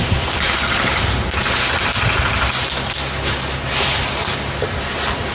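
Footsteps through woodland undergrowth, with leaves and brush rustling against the body and scattered sharp snaps and clicks at irregular intervals.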